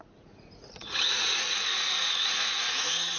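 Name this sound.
model boat motor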